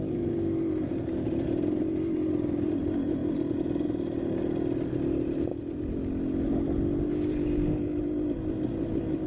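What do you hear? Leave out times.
2006 KTM 200 XC-W two-stroke single-cylinder dirt bike engine running as it is ridden, its pitch rising and falling with the throttle.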